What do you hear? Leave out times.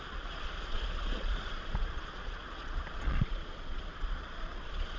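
Steady rush of shallow river water flowing and lapping around floating inflatable tubes, with an uneven low rumble of wind or water buffeting the microphone.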